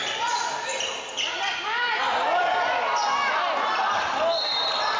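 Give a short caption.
Basketball game in a gymnasium: a ball bouncing on the hardwood floor amid players and spectators shouting and calling out, echoing in the large hall.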